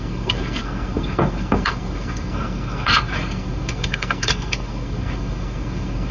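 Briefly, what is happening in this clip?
Food preparation at a kitchen counter: scattered soft knocks and clicks of a knife on a wooden cutting board and of handling food and a bowl, over a low steady hum.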